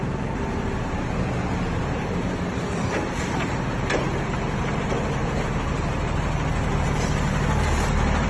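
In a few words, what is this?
truck engine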